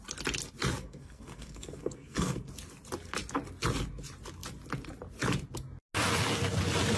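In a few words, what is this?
slime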